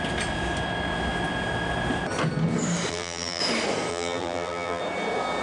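Glasgow Subway train noise: a steady rumble with a constant high-pitched whine inside the carriage, then, after a cut, the train at a platform with a brief falling whine.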